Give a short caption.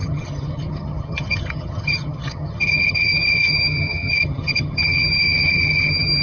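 Handheld metal-detecting pinpointer probing a dug hole: a few short beeps.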